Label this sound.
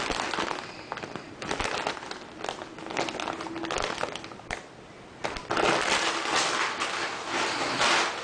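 plastic bag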